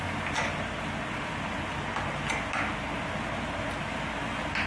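A few light, sharp clicks of a hand tool working the X-Carve's belt tensioner as it is tightened about half a turn, over a steady low hum.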